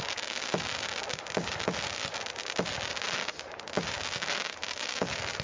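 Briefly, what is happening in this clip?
A 50-shot consumer fireworks cake (Zeus Monsoon Blast) firing.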